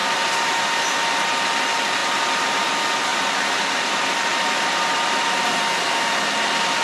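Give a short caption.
Steady drone of running machinery with a faint, even whine over it.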